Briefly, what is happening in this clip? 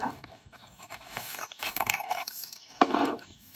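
Hands handling a small gas lantern, its hard plastic case and a leather canister cover: scattered sharp clicks and taps mixed with short bursts of rubbing and rustling, with quiet gaps between.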